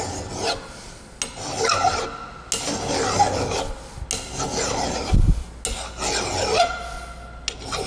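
Hand file rasping across a 1-inch bar of 1018 mild steel in a vise, in repeated strokes of about a second each, with sharp clicks between strokes and a single dull thump about halfway through. The teeth are biting into the soft, unhardened steel.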